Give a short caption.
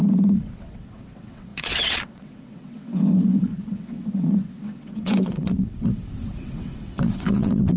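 Irregular knocks and bumps of handling aboard a fishing kayak.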